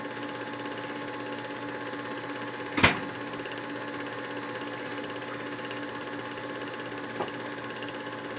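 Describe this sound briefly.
Steady mechanical whir of a home-movie film projector running, with a few sharp clicks.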